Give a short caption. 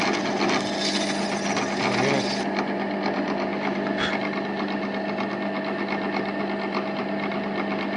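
Bench pillar drill running steadily with a constant motor hum as it drills the old felt bushings out of a piano action's wooden guide rail.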